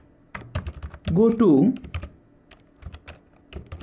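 Typing on a computer keyboard: a run of separate key clicks, broken by a short spoken phrase near the middle.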